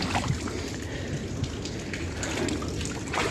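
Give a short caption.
Shallow river water trickling and sloshing.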